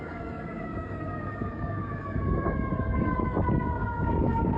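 Emergency sirens of a responding fire truck and ambulance: one long tone slowly falling in pitch, with heavy vehicle rumble and knocks growing louder as the apparatus comes closer.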